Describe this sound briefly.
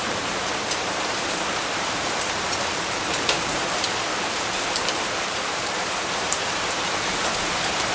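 Steady rain with scattered drips.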